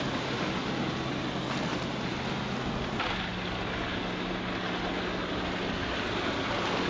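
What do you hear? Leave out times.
Four Winns H200 bowrider's MerCruiser 4.3-litre MPI V6 sterndrive running at speed on the plane, its hull hissing through the water, with wind on the microphone.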